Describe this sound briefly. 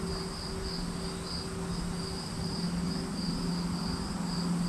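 Crickets chirping in a steady, rapid high trill, faint. Beneath them are soft sustained low tones.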